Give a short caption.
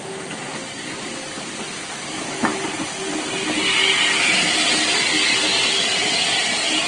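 Southern Railway Bulleid Battle of Britain class steam locomotive 34070 Manston moving slowly past, with steam hissing from its cylinder drain cocks.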